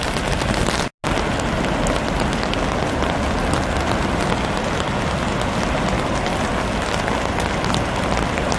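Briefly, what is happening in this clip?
Steady hiss of water, with rain and running floodwater mixed together.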